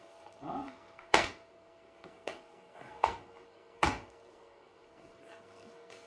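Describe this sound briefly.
Handling noise from assembling a DXRacer Tank gaming chair: irregular sharp clicks and knocks of hard chair parts being pushed to snap into place.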